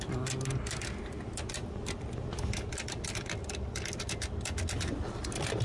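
Irregular light clicks and clacks from the mechanism of a Hammond Multiplex typewriter being worked by hand, with a louder clack near the end.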